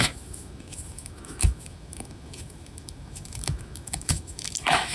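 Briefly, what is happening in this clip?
Small hard-plastic toy parts being handled and fitted together: scattered sharp clicks and taps, with a few short bursts of crinkly plastic rustling.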